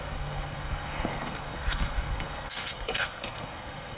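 Metal spoon scraping rice out of a metal camping pot and knocking against stainless steel bowls, with a quick run of sharp clinks a little before the end.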